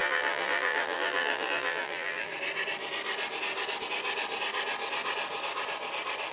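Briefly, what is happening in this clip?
HO scale model freight cars rolling past on the track.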